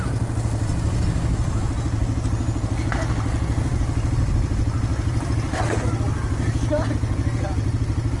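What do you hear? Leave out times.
Quad bike (ATV) engines running on a dirt track.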